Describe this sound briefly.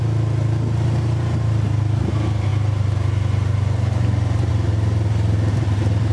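A Polaris RZR Trail side-by-side's twin-cylinder engine running as it drives.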